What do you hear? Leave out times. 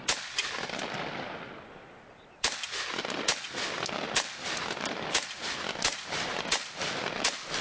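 Small clicks and knocks of an AR-15-style pistol being handled.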